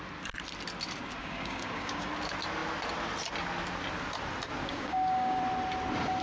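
Keys jangling and clicking as the key goes into the ignition of a 2008 Chevrolet Tahoe and is turned. About four and a half seconds in, the dash warning chime starts: a steady beep repeated with short gaps. A little after that a steady rushing noise comes up.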